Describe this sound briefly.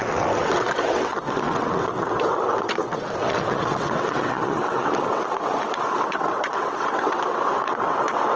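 Skateboard wheels rolling on rough concrete, a continuous rumbling roll, broken by occasional sharp clacks of the board's tail and landings.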